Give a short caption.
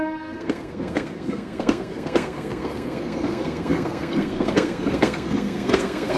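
A passenger train passing slowly: a low engine rumble.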